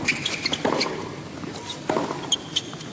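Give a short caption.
Tennis rally on a hard court. A few faint ball bounces come first.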